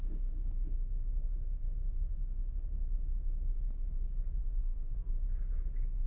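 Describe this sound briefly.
Steady low rumble of the ferry's engines carried through the ship into the cabin.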